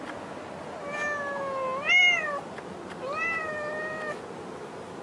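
Domestic cat meowing twice. The first meow is long and rises in pitch to a loud peak near its end; the second is shorter and steadier.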